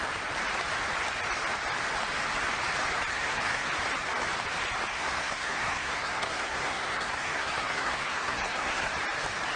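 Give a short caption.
Sustained applause from a chamber full of standing parliament members clapping steadily, without a break or a swell.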